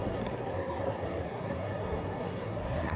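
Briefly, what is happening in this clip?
Chef's knife cutting through a red onion onto a wooden cutting board.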